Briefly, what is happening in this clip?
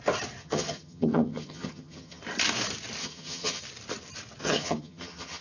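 Trading-card packaging handled by hand: plastic and foil wrappers crinkling and rustling.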